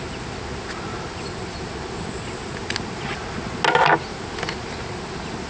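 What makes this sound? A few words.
insect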